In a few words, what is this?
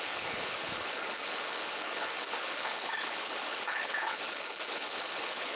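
frying butter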